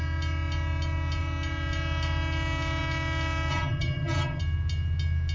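Long multi-tone horn held over a deep steady engine rumble, breaking off about three and a half seconds in, with a short blast and then the horn sounding again near the end.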